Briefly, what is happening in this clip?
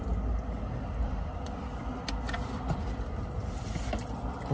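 Steady low rumble of a parked car's running engine heard from inside the cabin, with faint clicks and crinkles from a paper wrapper and a plastic dip cup being handled.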